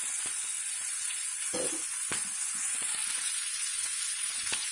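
Sliced onions frying in hot oil in a pan, a steady sizzle with a few sharp clicks; the onions are fried through.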